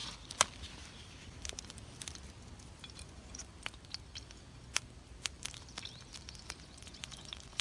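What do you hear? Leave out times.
Bluegill frying in a small cast iron skillet over wood coals.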